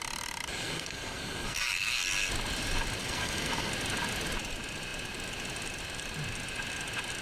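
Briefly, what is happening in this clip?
Heavy Penn conventional fishing reel whirring under the load of a hooked shark.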